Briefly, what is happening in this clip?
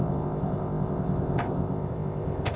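Steady cabin noise of an Airbus A350-900 in flight, a constant rush with a low hum.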